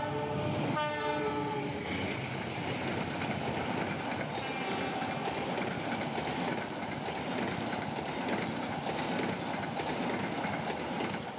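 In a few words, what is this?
train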